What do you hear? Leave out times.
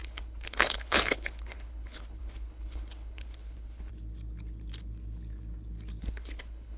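Plastic piping bag of clay crinkling as it is handled.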